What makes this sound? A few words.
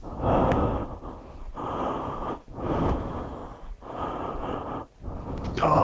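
breathing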